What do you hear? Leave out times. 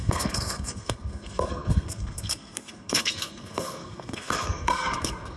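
Pickleball rally: paddles striking the plastic ball back and forth.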